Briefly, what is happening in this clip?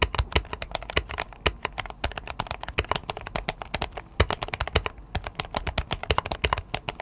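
Fast, continuous typing on a GMMK Pro mechanical keyboard with a polycarbonate plate, Feker Holy Panda tactile switches and Akko Carbon Cherry-profile keycaps, broken by a few brief pauses. The board has been worked on to get rid of ping.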